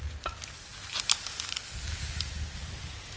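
A few light clicks and knocks of a wooden spoon against a ceramic plate as creamed leeks are spooned out, over a faint steady hiss.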